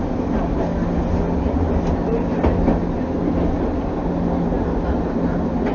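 Hankai Tramway streetcar running along the track, heard from inside the car: a steady rumble with a constant low hum, and a few clicks from the wheels over rail joints, several of them close together near the end.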